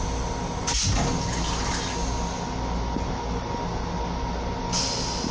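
M7 railcar restroom toilet flushing: a short, loud whoosh about half a second in, followed by a hiss of rinse water that stops and starts again near the end. A steady rumble of the railcar runs underneath.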